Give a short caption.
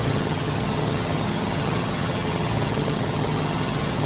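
Three-cylinder diesel engine of a 1970s Ford 4000 tractor running steadily at an even engine speed, heard close to its upright exhaust stack.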